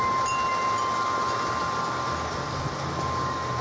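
Wind chimes ringing: a few struck metal tones, one about half a second in, hang on and slowly fade over a steady hiss of rain and wind.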